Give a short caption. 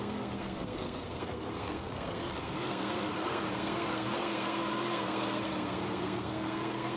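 Dirt late model V8 race cars running around a dirt oval, first as the whole field heard together from trackside.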